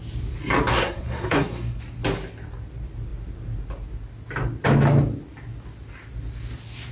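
Handling noise from an electrolysis setup: a few light clicks and knocks, then a louder thump about four and a half seconds in, as the wires and clips on the plastic tub are adjusted by hand.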